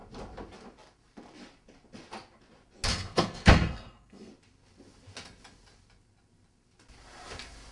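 An interior door shut with a slam about three seconds in: a quick cluster of knocks and rattles, the last one the loudest. Softer rustling and handling noises come before and after it.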